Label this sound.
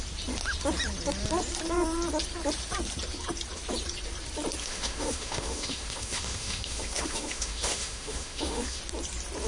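young animal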